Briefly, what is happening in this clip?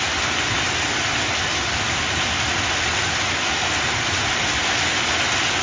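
Steady rain pouring down, a constant even hiss that does not let up.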